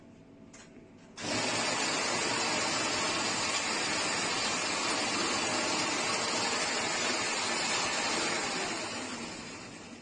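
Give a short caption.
Toroidal coil winding machine running.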